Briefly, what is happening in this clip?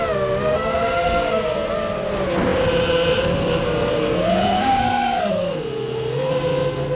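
FPV quadcopter's brushless motors and propellers whining, as picked up by its onboard camera. The pitch rises and falls with the throttle.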